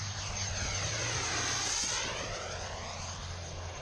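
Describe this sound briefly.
Elite Aerosports Havoc radio-controlled turbine jet making a fast pass.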